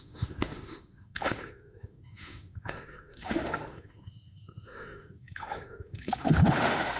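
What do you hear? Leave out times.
Water splashing in the river shallows: a few short splashes.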